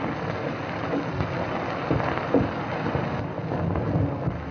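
Steady hiss and crackle of a worn 1930s optical film soundtrack, with a few faint knocks and pops scattered through it.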